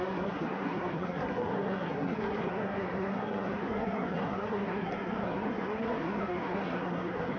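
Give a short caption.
Car driving on a country road, heard from inside the cabin.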